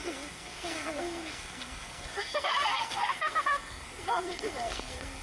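Boys' voices without clear words as they play-wrestle. From about two seconds in there is a louder stretch of high-pitched, wavering cries lasting about a second and a half.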